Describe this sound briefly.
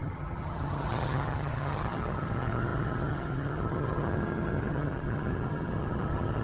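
Motorcycle engine running on the move, with wind and road noise.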